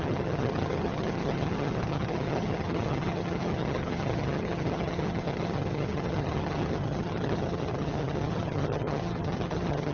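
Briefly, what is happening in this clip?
Brushless electric motor and propeller of a radio-controlled T-28 Trojan model plane droning steadily under a rush of wind noise.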